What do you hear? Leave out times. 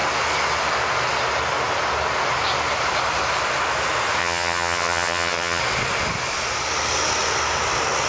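Saab 2000 turboprop airliner's two Allison AE2100A engines and six-bladed propellers running as it taxis, a steady loud engine drone.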